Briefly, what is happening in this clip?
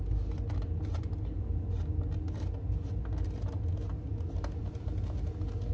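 A steady low hum fills the room, with a few light clicks and rustles as screws are turned out of a polystyrene diecast base with a screwdriver.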